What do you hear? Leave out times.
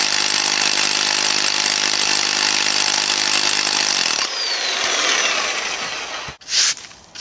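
A 1050 W SDS-Max rotary hammer drilling a hole into a stone boulder for splitting wedges.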